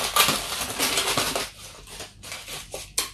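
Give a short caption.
Aluminium foil being unwrapped and crinkled by hand.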